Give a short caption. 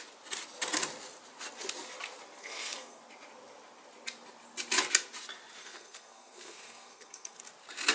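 Parts being handled at a workbench.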